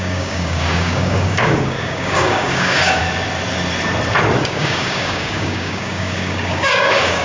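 Caterpillar 390D demolition excavator's diesel engine running with a steady low drone as its bucket breaks into a building wall. Crashes and scrapes of falling concrete and masonry come every second or so, with the loudest cluster near the end.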